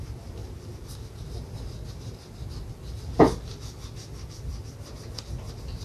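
Shoe being shined: faint, repeated rubbing strokes on the leather. A single short knock comes about three seconds in.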